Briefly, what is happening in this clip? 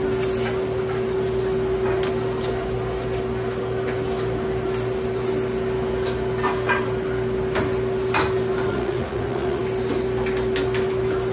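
Steady hum of shop equipment, several tones held throughout, with scattered knocks and clatters of cupboards and doors being opened and shut.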